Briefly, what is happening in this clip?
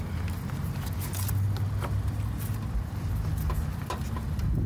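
Metal clinks and rattles of a battery terminal clamp and socket wrench being worked onto the post of a car battery.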